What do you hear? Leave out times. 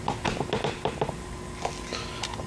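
Scattered light clicks and taps of metal being handled at the vise of a horizontal metal-cutting bandsaw, about a dozen at uneven spacing.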